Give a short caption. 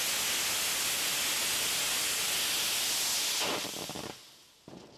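Experimental 'swamp gas 2.0' solid rocket motor with a moon burner grain in a 54 mm Aerotech 54-1706 case, static-fired: a few small igniter pops.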